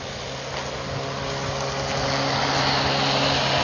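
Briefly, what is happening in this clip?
Corded electric lawn mower running, a steady motor hum with the whirr of the blade cutting through long grass.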